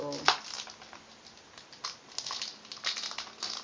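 Product packaging being crinkled and handled as it is worked open, with irregular crackles that come thicker in the second half.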